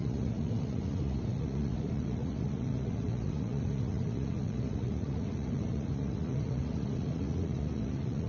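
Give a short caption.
Turboprop airliner's engine and spinning propeller running steadily on the ground, heard from inside the cabin as a loud, even drone with a constant low hum.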